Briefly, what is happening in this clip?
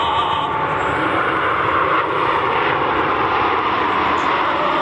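Loud, steady jet noise from a formation of Aermacchi MB-339 aerobatic jets and their turbojet engines flying over the airfield.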